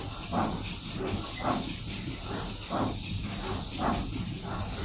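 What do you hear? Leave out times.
Zheng Bang ZB3545TP pick-and-place machine running: a steady hiss and hum.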